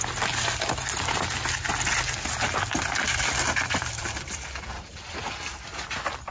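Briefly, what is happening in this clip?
Footsteps crunching on loose rock and gravel, with scattered clicks and rustles as a recovery strap is handled and carried.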